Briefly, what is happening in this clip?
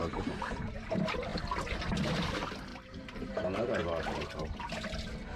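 Water sloshing and splashing in a boat's fish hatch as a caught fish is handled in it, with voices over it.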